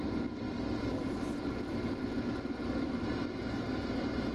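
Jet airliner cabin noise during the climb after takeoff: the engines' steady roar heard from a window seat, with several steady hum tones riding on it.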